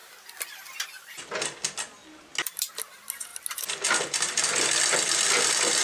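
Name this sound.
sewing machine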